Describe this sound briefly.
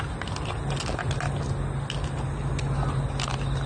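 Small dog eating dry food from a plastic bowl: scattered sharp crunches and clicks.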